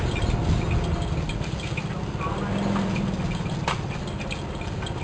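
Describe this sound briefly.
An engine running steadily at low speed, a continuous low rumble with a hum that comes and goes.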